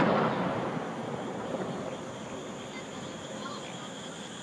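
Insects chirring steadily in high, continuous tones on a summer night, while the rumbling echo of a firework shell's bang fades away over the first second.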